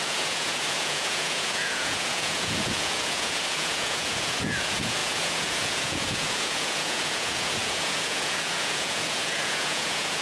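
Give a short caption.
An inland cargo ship passing close by on a canal.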